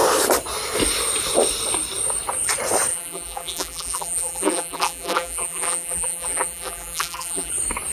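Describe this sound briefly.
Close-miked mouth sounds of a person eating rice and boiled egg by hand: chewing, with many short wet clicks and smacks throughout.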